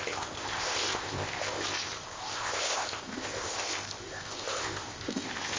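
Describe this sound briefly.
Outdoor wind-and-water ambience over floodwater: a steady wash of noise with frequent short crackles throughout.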